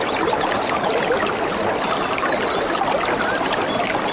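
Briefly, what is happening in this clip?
Water of a rocky stream below a waterfall running steadily over stones, an even rushing.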